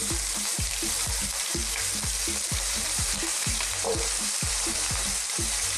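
Potato cubes, sliced red onion and garlic sizzling in hot olive oil in a frying pan: a steady, even frying hiss. A low regular pulse about three times a second runs underneath.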